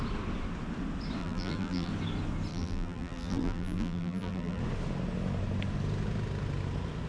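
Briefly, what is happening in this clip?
Steady low rumble of wind buffeting the microphone and tyres running over rough street pavement while riding a bicycle.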